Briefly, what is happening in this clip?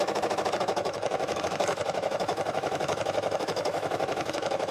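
Brother SE600 embroidery machine stitching a design, its needle running in a rapid, steady stream of strokes while the hoop carriage moves the fabric.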